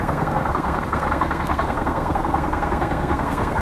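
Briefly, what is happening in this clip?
Steady low rumble of outdoor background noise, even throughout, with a few faint ticks.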